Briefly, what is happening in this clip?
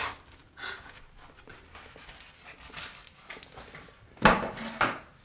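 A thin-crust bechamel pizza being torn apart by hand close to the microphone: the crust and cheese tear in several short, irregular bursts, with handling of the cardboard pizza box.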